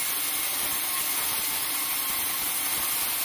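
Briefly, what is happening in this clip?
Band sawmill blade cutting through teak with a steady, continuous sawing noise.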